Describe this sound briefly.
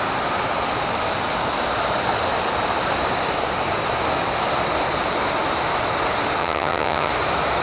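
Water pouring over a waterfall: a loud, steady rushing noise.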